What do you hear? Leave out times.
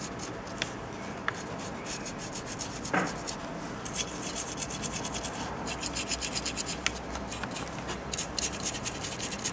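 Paint brush dry-brushing a plastic miniature: quick, scratchy strokes of the bristles scrubbing over the model's raised scales and wiping off on paper.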